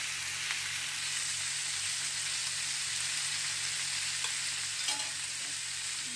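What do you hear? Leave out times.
Marinated pork spareribs frying in hot oil in a nonstick pan: a steady sizzle.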